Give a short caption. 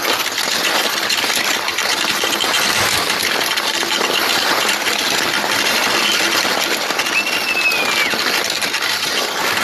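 Cross-country skis sliding and scraping over packed snow, with ski poles crunching into it, in an uneven stream of crunches and scrapes.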